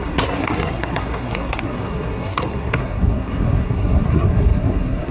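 Low, steady engine rumble mixed with wind buffeting the microphone, broken by scattered short sharp clicks and knocks.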